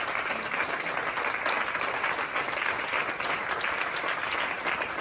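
A large audience clapping: dense, steady applause.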